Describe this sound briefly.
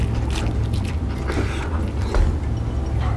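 Close chewing and biting of crunchy deep-fried breaded food.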